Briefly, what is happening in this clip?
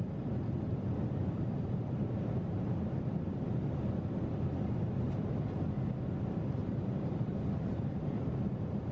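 Steady low cabin roar of a Boeing 777-300ER airliner in cruise. It is an even rumble of airflow and engine noise that does not change.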